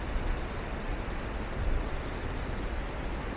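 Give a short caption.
Loud rushing of a fast, silt-laden river below a suspension bridge, with wind buffeting the microphone.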